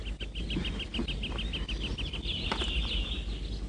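A small bird singing: a quick run of repeated high chirps, about six a second, then a short warbling trill about two and a half seconds in.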